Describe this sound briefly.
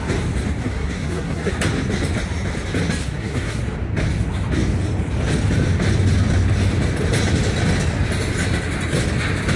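Freight cars of a Norfolk Southern train rolling past.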